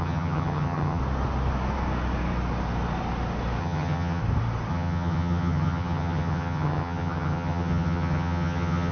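Jeep Cherokee idling as it coasts backward toward the microphone, a steady low engine hum over tyre noise on asphalt. The hum grows louder about halfway through as the car nears.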